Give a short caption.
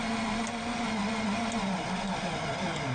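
Cordless drill-driven winder of a urethane cut-out wire system, pulling the cutting wire through the glass's urethane bead.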